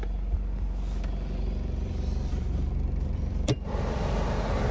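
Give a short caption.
Low, steady mechanical rumble.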